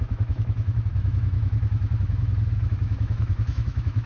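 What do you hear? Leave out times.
ATV engine idling while stopped, a steady rumble with a rapid, even pulse.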